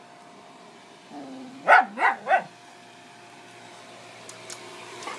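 A dog barking three times in quick succession, excited at a squirrel it is chasing. A faint steady hum runs underneath.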